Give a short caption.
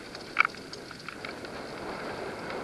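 Mountain bike rolling fast down a rocky dirt trail.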